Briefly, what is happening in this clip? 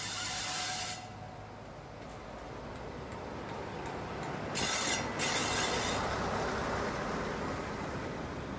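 Mainline diesel locomotive drawing a train of coaches slowly past.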